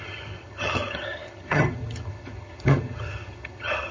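Two sharp knocks of tableware on a wooden table, about a second apart, each with a short ring.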